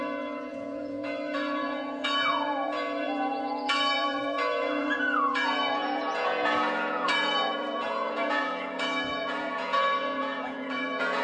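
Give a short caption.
Full peal of five electrified swinging church bells tuned to an F-sharp major scale, all ringing together.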